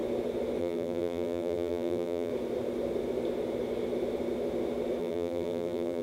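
Steady indoor background noise: a constant low hum with hiss, unchanging throughout.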